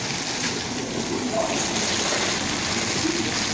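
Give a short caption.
Frying pan sizzling with a steady, rain-like crackle as bread crumbs for migas are poured in from a plastic bag onto frying sausage and tomato and stirred with a wooden spatula.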